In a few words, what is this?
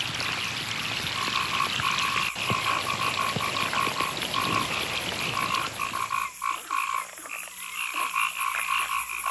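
rain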